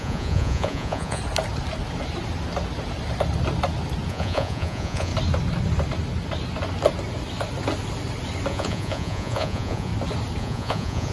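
Light rain: scattered raindrops ticking and pattering at irregular intervals over a steady low rumble.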